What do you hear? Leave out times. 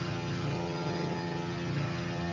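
Electric push propeller of an Archaeopteryx hang glider running steadily under power in flight. It makes a constant drone with a strong low hum and many evenly spaced overtones, at an unchanging pitch.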